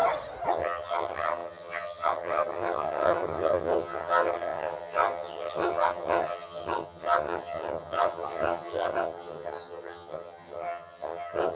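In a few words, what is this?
dog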